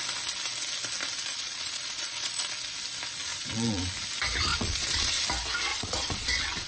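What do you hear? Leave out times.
Onions, garlic, ginger and chopped bok choy stems sizzling in a hot steel wok.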